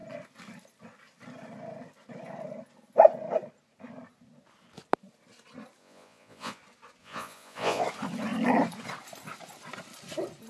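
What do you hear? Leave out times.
Several dogs play-fighting.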